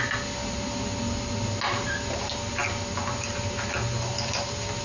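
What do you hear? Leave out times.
Light plastic clicks and taps of Lego pieces as a small toy trash cart is handled and set onto a Lego garbage truck model's cart tipper. The clicks come irregularly, singly and in small clusters.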